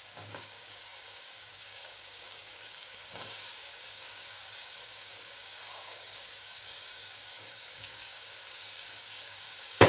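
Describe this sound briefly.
Dried fish (shutki) sizzling as it fries in a spiced onion masala in a saucepan, a steady hiss that grows a little louder.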